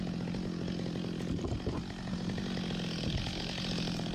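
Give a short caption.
Chainsaw engine running steadily at high speed.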